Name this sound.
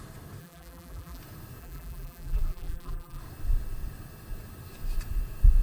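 handling noise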